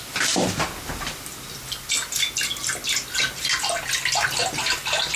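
Milk glugging and splashing as it is poured from a carton into a stainless steel saucepan, beginning about two seconds in. A sharp knock about half a second in is the loudest sound.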